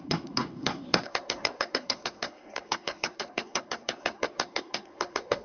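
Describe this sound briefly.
Hand hammer striking a steel screwdriver's flat tip laid on another hammer's head as an anvil.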